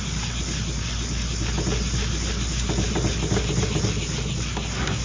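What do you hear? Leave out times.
Sponge-backed polishing pad scrubbed by hand over a wet stone tile, a soft, steady rubbing and scratching as the etch mark is wet-polished out.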